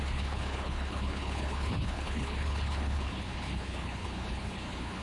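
Chrysler PT Cruiser GT's turbocharged 2.4-litre four-cylinder engine idling steadily. There is one sharp knock about two seconds in, and the idle quietens slightly just after three seconds.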